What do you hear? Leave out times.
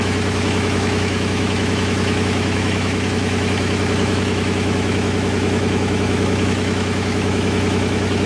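An engine idling steadily.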